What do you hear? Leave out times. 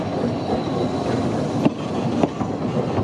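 Narrow-gauge Double Fairlie steam locomotive 'David Lloyd George' pulling away.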